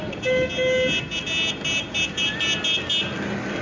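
Tractor horn tooting twice in quick succession, followed by a rapid string of high-pitched beeps, over the low rumble of the approaching tractor's engine.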